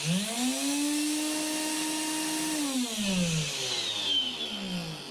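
Electrolux Ergorapido Lithium vacuum fan motor spinning up with a rising whine, running steadily for about two seconds with a loud grinding hiss, then switched off and winding down in falling pitch. It sounds like an angle grinder, which the owner puts down to rough bearings after the fan had slipped off its brass mount.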